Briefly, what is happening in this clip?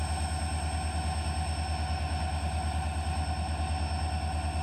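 Diesel-hauled express train gathering speed.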